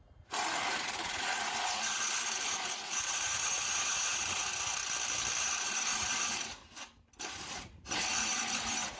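Small power tool motor running with the trigger held, backing out a bolt. It runs steadily for about six seconds, stops, gives a short burst, then runs again for about a second.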